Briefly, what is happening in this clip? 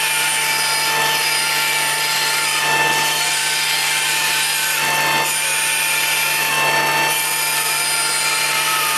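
Felder FB 510 band saw running with a steady whine as its blade cuts into a large dried wood burl.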